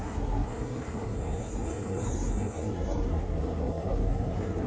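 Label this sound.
locomotive engine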